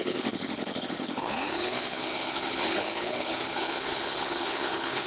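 Stihl BG 86 leaf blower's two-stroke engine revving from a low, pulsing idle up to full throttle about a second in. It holds high with a brief dip near the middle, then drops back toward idle at the end.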